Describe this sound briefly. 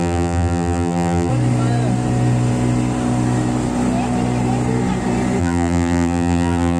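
Motorboat engine running at a steady, constant drone, with passengers' voices chattering over it.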